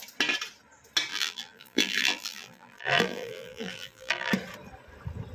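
Metal ladle scraping and knocking against a kadai and the rim of a large aluminium cooking pot, a sharp clank about every second, as fried masala is tipped into mutton broth; near the end the ladle stirs the gravy in the pot.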